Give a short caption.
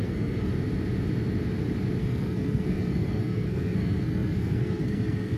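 Steady cabin noise inside a Boeing 787 Dreamliner on approach to landing: a constant low roar of engines and airflow, with a few faint steady tones above it.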